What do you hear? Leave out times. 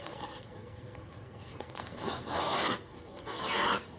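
Yarn pulled through a woven plastic sack with a needle.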